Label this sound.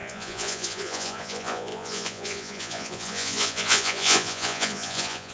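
card pack wrapper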